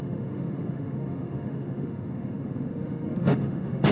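Helicopter cabin noise: a steady low drone from the rotor and engine. About three and a half seconds in, and again near the end, brief bursts of louder rushing noise break in.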